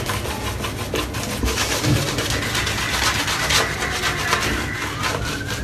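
Silvertip badger shaving brush scrubbing lather over a shaved scalp: a steady run of rapid rubbing strokes.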